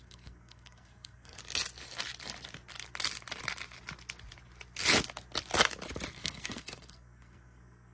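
Pokémon card booster pack wrapper crinkling and tearing as it is opened by hand. The crackling starts about one and a half seconds in, is loudest about five to six seconds in, and stops about seven seconds in.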